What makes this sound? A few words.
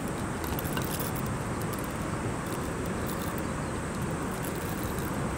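coffee beans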